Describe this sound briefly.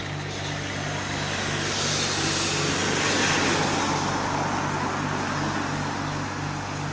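A single car passing on the street below.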